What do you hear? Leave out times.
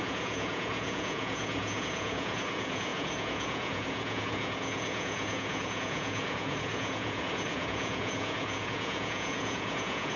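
A small stationary engine running steadily, mixed with the sizzle of tofu frying in a large wok of hot oil over a wood-fired brick stove.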